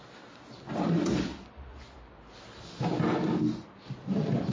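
Wooden drawers of a wall-hung TV unit sliding on their runners, three times: about half a second in, around two and a half seconds in, and near the end.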